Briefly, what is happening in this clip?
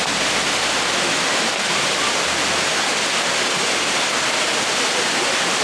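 Steady, even rush of a waterfall, the Manai Falls, pouring into a narrow rock gorge.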